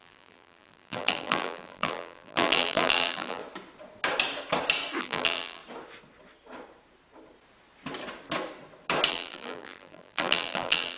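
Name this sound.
cat door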